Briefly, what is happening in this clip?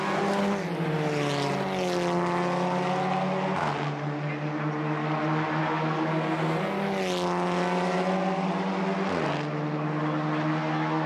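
Audi Sport TT Cup race cars' turbocharged 2.0-litre four-cylinder engines running hard on track, the engine pitch rising and falling over and over, with sudden drops at gear changes.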